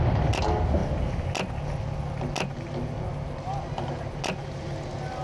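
The rumbling tail of a blast dies away, then four sharp single airsoft gun shots about a second apart, the last after a longer gap, over a steady low engine hum.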